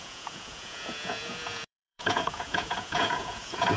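Hands pressing and shifting the metal wire grate of a wooden hay feeder: a dense run of quick metallic clicks and rattles in the second half, after a brief dropout to silence near the middle. Before the dropout there are only a few faint clicks and one short pitched call.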